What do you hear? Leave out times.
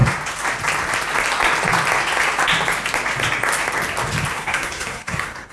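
Audience applauding.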